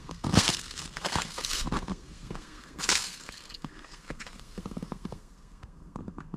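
Footsteps crunching through dry fallen leaves and twigs on rocky ground, several heavy crunches in the first few seconds, then only a few light crackles as the walker stops.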